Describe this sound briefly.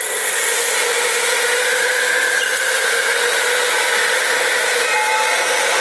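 Electric indoor go-karts running on the track, heard from trackside.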